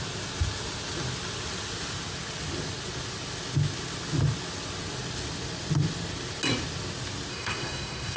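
Samosa filling of onion, carrot and potato sizzling steadily as it fries in a pan, with a utensil knocking against the pan several times as it is stirred, the sharpest knock about six and a half seconds in.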